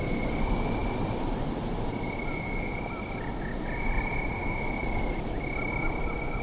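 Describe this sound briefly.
Night ambience: a steady low rushing noise like wind.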